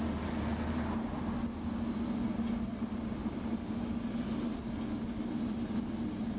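Lisbon tram running along street track, heard from on board: a steady hum over the rumble of the wheels on the rails, with a deeper rumble that drops away about half a second in.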